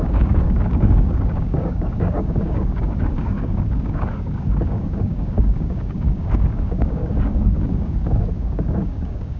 Maasvlakte, Maasvlakte Rotterdam, Niederlande - the first grass at the artificial beach
two akg 411p contact microphones in the grass on the dune.
Nederland, European Union, 17 April